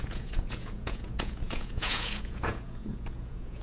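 A deck of tarot cards being shuffled by hand: a quick run of card-on-card flicks that thins out after about two and a half seconds.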